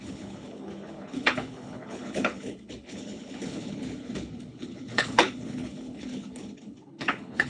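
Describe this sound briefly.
Foosball table in play: sharp clacks at irregular intervals as the ball is struck by the plastic players on the rods and knocks against the table, over a steady rattle of the rods and handles.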